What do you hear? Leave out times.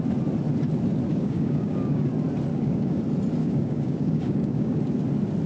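Steady, loud jet engine and rolling noise heard inside an airliner's cabin as it moves along the ground on the taxiway and runway; the uploader takes the airliner for an Airbus A340-300.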